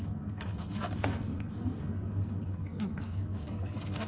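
English bulldog snuffling along the floor and chewing small pieces of apple, with irregular wet clicks and smacks over a steady low hum.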